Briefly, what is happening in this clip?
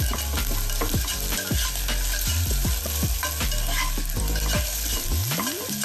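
Chopped onions, green chillies and ginger frying in coconut oil in a nonstick pan. They sizzle while a plastic slotted spatula stirs them, with frequent small clicks and scrapes of the spatula against the pan.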